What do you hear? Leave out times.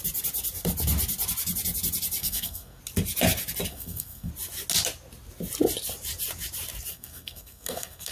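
A block eraser rubbing pencil lines off printer paper in quick back-and-forth strokes.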